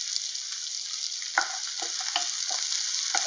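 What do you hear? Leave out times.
Chopped shallots sizzling in hot oil in a nonstick pan, with a spatula clicking and scraping against the pan as they are stirred.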